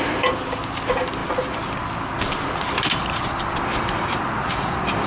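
A few faint metallic clicks and taps of a combination wrench working the flare nuts of a diesel engine's fuel injection lines; the loudest click comes about three seconds in.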